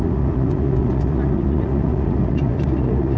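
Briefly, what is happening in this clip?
Steady cabin noise inside a Boeing 737 MAX 8 airliner on approach.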